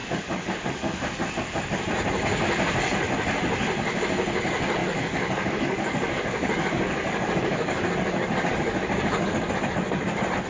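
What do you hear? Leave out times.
GWR 9400-class pannier tank locomotive 9466 under way, heard from the cab side.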